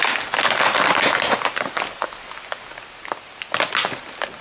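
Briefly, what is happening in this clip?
Foil snack bags crinkling and rustling as they are handled, in irregular bursts.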